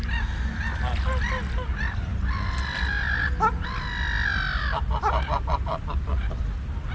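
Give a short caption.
Domestic white waterfowl calling over and over, many overlapping calls with short sharp notes among them, over a steady low rumble.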